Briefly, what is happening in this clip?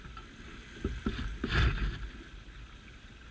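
Water rushing and hissing past a sailing yacht's hull, with wind buffeting the microphone in an uneven low rumble.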